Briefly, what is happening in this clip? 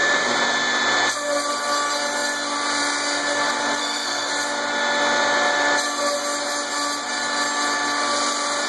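Precix Industrial 11000 CNC router running steadily as its spindle cuts lettering into a sheet: a continuous high whine over a cutting hiss.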